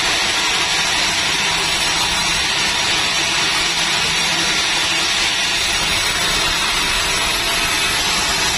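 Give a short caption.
Sawmill band saw cutting a hardwood log of bengkirai (yellow balau) on its carriage: a loud, steady sawing noise that shifts in tone several times as the cut goes on.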